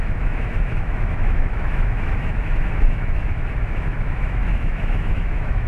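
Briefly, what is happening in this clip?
Steady road noise of a car driving at city speed: a constant low tyre rumble mixed with wind noise.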